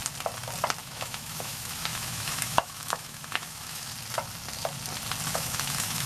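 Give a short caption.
Eggplant, carrot and green pepper sizzling in oil in a frying pan while a wooden spatula stirs them, with frequent taps and scrapes of the spatula on the pan.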